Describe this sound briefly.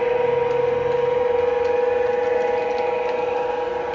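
Model OO-gauge Class 92 electric locomotive hauling sleeper coaches round a layout, running with a steady whine and light mechanical clatter of the running gear.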